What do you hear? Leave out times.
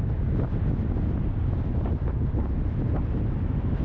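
Steady rumble of a car on the move, road and wind noise on the microphone, with faint irregular clicks.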